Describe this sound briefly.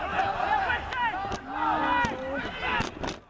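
Several voices of rugby players and sideline spectators shouting and calling over one another, with a few sharp clicks.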